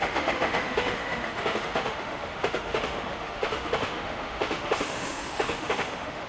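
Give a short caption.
JR Freight EF210 electric locomotive and its long train of container wagons passing close by.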